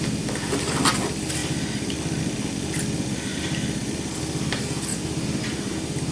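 Kitchen shears snipping through raw pie dough, a few faint short clicks of the blades, over a steady low hum.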